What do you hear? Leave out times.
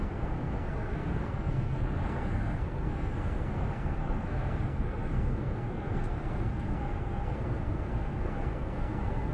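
Steady low rumble of a lorry cruising at motorway speed, engine and tyre noise heard from inside the cab.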